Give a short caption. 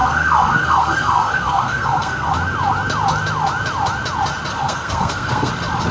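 Emergency vehicle siren in a fast yelp.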